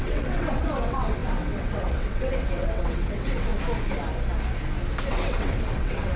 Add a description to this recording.
In the fast-food restaurant （KFC）, Traffic Sound, Binaural recordings